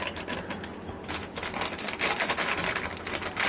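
Plastic flour packet crinkling and crackling as gram flour is tipped and shaken out of it. The crackles come in a dense run, busiest in the middle, with a last sharp burst near the end.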